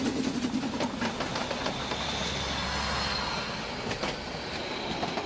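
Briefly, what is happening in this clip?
Model railway train running along the track, heard from a camera riding on one of its wagons.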